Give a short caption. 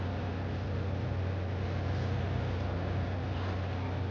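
The steam-powered Mark Twain sternwheel riverboat under way, a steady low hum over a continuous rushing noise of machinery and churning water.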